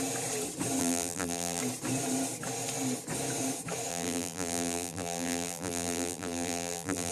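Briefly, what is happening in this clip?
Electrolux 12 kg top-loading washing machine in its agitation cycle.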